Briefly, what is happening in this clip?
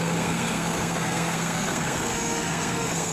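Tracked rice combine harvester running under way.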